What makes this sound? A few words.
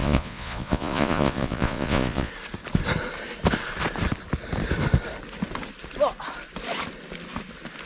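footsteps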